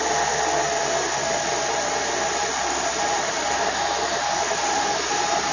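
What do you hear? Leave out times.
Lexus RX350's 3.5-litre 2GR-FE V6 idling steadily with a broad whirring hum. The engine is being run with a coolant funnel on the radiator neck to purge air pockets from the freshly refilled cooling system.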